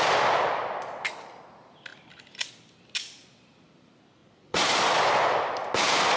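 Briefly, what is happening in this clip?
Three shots from a Glock 43X 9 mm micro-compact pistol, each a sudden bang with a long echoing tail.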